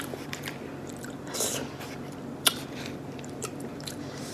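Close-miked chewing and lip smacking on a mouthful of rice and beans: soft wet clicks and smacks, with one sharper click a little past halfway.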